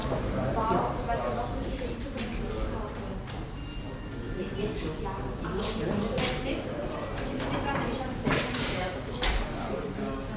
basel, schönaustrasse, hotel, foyer
hotel foyer morgens in der auscheckzeit, internationales publikum, schritte, rollkoffer, mobiltelephone, computerpiepsen
soundmap international
social ambiences/ listen to the people - in & outdoor nearfield recordings